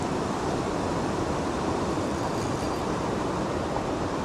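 Steady rushing of a trout stream's water over a riffle: an even hiss with a low rumble underneath.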